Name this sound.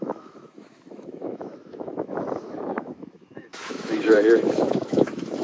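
voices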